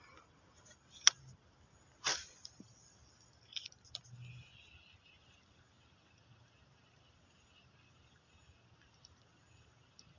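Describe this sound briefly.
Steady high-pitched drone of insects calling.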